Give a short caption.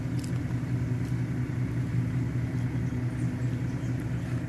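A steady, unchanging low mechanical hum.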